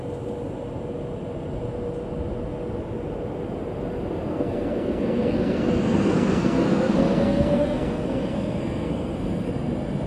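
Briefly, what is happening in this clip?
Virgin Trains Class 390 Pendolino electric multiple unit pulling away from the platform: a steady whine from the traction equipment over the rumble of wheels on rails, growing louder as it gathers speed, with swells as coaches pass close by. Short high-pitched wheel squeals come in the later part.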